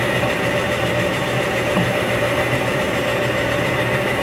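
Drill press motor running with a steady hum while its bit sits in a wooden pen blank.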